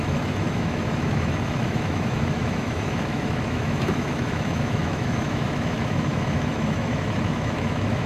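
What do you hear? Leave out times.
Steady, unchanging drone of an idling vehicle engine.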